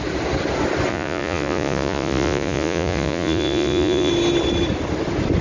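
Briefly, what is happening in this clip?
Steady city road-traffic noise along a busy avenue, heard from a moving bicycle. Three brief high-pitched tones stand out.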